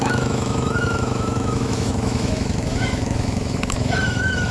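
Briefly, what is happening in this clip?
Wind buffeting the camera microphone and tyre noise on asphalt while a bicycle is ridden along a paved road, with a steady low hum throughout.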